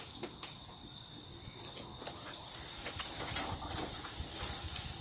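Insects droning steadily in a continuous high whine, with faint rustles and light knocks of cut grass being loaded onto a trailer.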